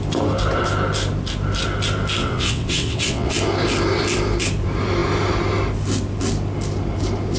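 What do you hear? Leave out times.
Executive Shaving Claymore razor with a Feather Pro Guard blade cutting stubble on the upper lip.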